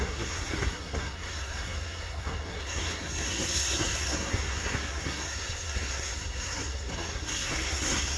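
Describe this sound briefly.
An Amtrak passenger train passes with a steady low rumble.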